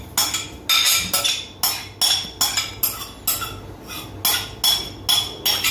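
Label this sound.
spoon on bowl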